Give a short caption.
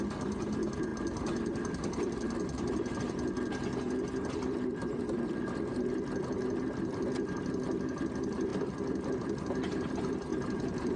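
Steam traction engine under way, running steadily with an even mechanical sound and a faint steady high tone over it.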